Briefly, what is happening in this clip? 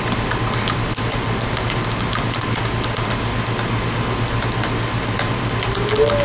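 Computer keyboard typing: irregular key clicks as letters are typed one at a time, over a low steady hum.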